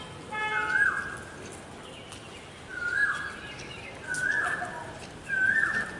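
A bird call repeated about five times, one to two seconds apart, each a short squeal that rises slightly and then drops. Two short beeps of a horn sound in the first second.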